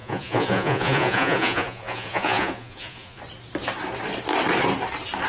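Cardboard shipping box being cut open: packing tape slit and cardboard flaps scraping and rustling in irregular bursts, with a short lull in the middle.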